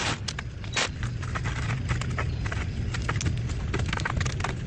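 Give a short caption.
Electric cement mixer running with a steady low hum while wet concrete is scraped and worked into a wooden form.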